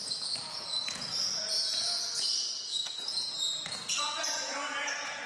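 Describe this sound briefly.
Basketball being dribbled on a hardwood gym floor during play, with players' voices calling out, echoing around the hall.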